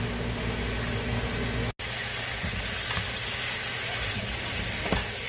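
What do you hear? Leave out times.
Julienned vegetable strips stir-frying in a nonstick pan: steady sizzling with the scrapes and clicks of a wooden spatula and chopsticks turning them.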